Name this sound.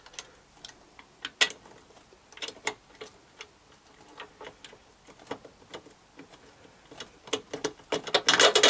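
hand tools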